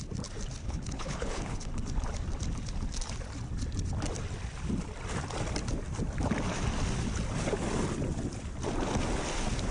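Wind buffeting the microphone in a steady rumble over water sloshing against a boat's hull at sea, with crackling gusts in the first few seconds.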